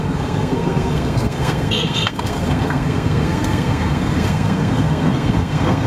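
Steady low engine rumble of a running motor vehicle, with a short high-pitched tone about two seconds in.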